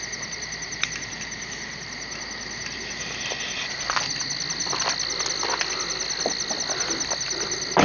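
Night insects chorusing: a fast, even, high pulsing trill over a steady high insect drone. A small click comes about half a second in, and a sharp, loud knock comes near the end.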